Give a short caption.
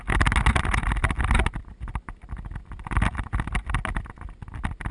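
Mountain bike ridden fast down rocky desert singletrack: wind buffeting the mount camera's microphone, with constant clicks and rattles from the bike and tyres over the stony dirt.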